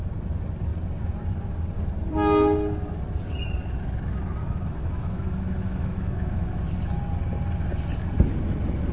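Diesel locomotive horn on an approaching train, one short chord-like blast about two and a half seconds in, over a steady low rumble. A single sharp knock near the end.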